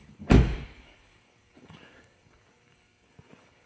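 The front passenger door of a 2012 Mercedes ML350 being shut: one solid thud about half a second in, then only faint small noises.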